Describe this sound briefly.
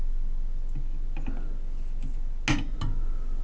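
Workbench handling noises: scattered sharp clicks and clinks of a hand tool and a circuit board with metal heatsinks.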